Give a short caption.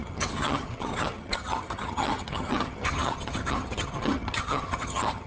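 Close-miked biting and chewing of porous, frosty ice chunks: a fast, uneven run of crisp crunches and cracks.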